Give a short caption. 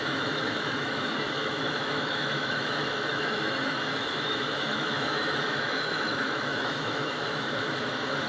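Autorack freight cars rolling past: a steady, unbroken rumble and hiss of steel wheels on the rails.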